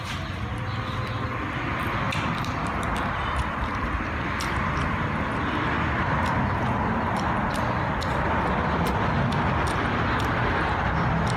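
Crisp fried chicken wing being bitten and chewed, with scattered sharp crunchy clicks and one louder crack about two and a half seconds in. Behind it is a steady rush of background noise that swells toward the end and then eases.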